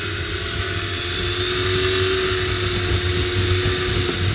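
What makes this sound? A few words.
ATV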